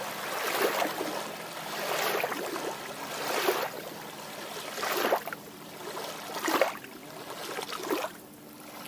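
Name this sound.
water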